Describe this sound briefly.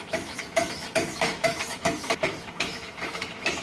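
Sharpening paddles of a Wicked Edge Gen 3 Pro guided-rod sharpener stroked along both sides of a chef's knife edge.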